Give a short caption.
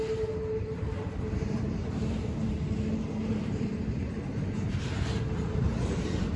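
Double-stack intermodal well cars of a freight train rolling past with a steady rumble of wheels on rail.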